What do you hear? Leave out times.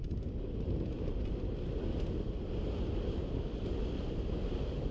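Wind rushing over a helmet-mounted camera's microphone at riding speed, with a steady low rumble from the rough gravel trail and a few small ticks.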